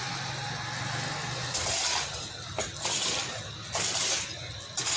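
Small open fire of dry grass and rubbish burning, a faint crackling hiss broken by several short, sharper bursts about a second apart.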